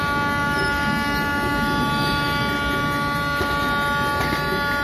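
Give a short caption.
Running noise of a moving passenger train heard from its coach.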